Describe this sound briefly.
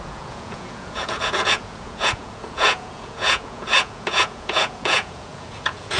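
Metal hand file rasping along the edge of a small plywood part.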